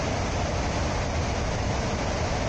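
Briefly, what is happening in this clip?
Steady, unchanging rush of falling water.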